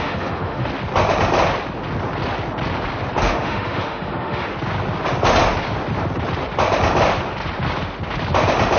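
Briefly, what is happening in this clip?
Heavy, continuous gunfire from many guns, shots crackling over one another.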